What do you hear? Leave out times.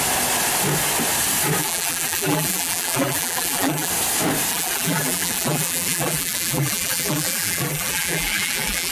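GWR 0-6-0 pannier tank locomotive 6430 working past under steam, hissing.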